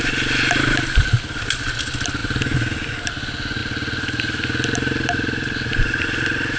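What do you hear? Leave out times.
Off-road motorcycle engine running steadily while riding a bumpy dirt track, its note rising and falling a little. A few sharp knocks.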